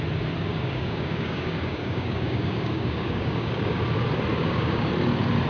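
Intercity coach's diesel engine running as the bus drives slowly past close by, a steady low rumble that grows a little louder toward the end.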